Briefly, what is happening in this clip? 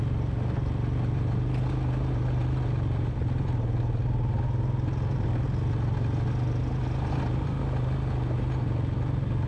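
2001 Honda Recon 250 ATV's single-cylinder four-stroke engine running steadily under way on a rough dirt trail, with occasional clatter over the rocky ground.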